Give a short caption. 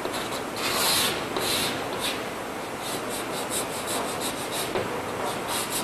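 Chalk drawing on a blackboard: faint, scratchy short strokes that come in quick runs.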